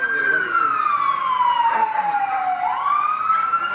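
A siren wailing: its pitch falls slowly for nearly three seconds, then sweeps quickly back up and holds high.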